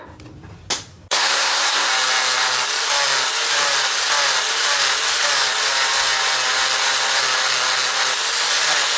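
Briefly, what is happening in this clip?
A few sharp hatchet chops into a wooden axe handle.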